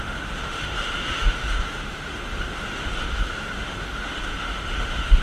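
Fast river current rushing steadily around a wading angler's legs, with irregular low thumps and a sharper knock near the end. The current is pushing hard against the wader.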